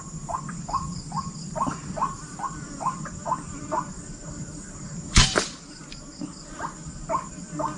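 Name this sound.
insects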